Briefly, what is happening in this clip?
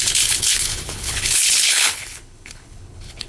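Hands handling plastic and paper packaging.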